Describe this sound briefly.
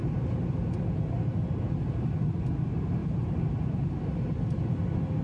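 Steady cabin noise of a Boeing 737 MAX 8 climbing out after takeoff: a low, even rumble from its CFM LEAP-1B engines and the airflow over the fuselage.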